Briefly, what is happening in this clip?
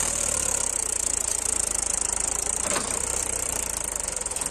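Mahindra 475 DI tractor's diesel engine working under load, hauling a fully loaded sand trolley through soft sand.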